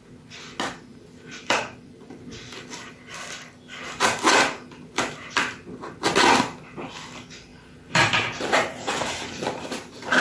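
A taped cardboard parcel being torn open by hand: scattered short rips of packing tape and cardboard, two louder tears about four and a half and six and a half seconds in, then steadier rustling and tearing of the cardboard near the end.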